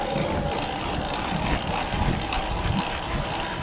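An e-bike's electric motor whining steadily under power as the bike speeds up, the whine rising gently in pitch, over low wind and road rumble.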